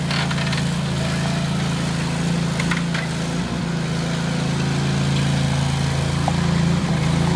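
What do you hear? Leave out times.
Ramrod 750A mini skid loader's engine running steadily while the loader is driven and its bucket worked.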